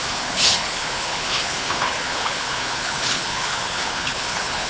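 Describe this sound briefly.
Standing steam locomotives, a class 44 and a class 95, hissing steam steadily.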